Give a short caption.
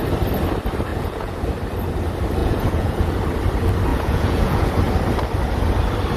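Steady wind buffeting on the microphone, mixed with a low road rumble.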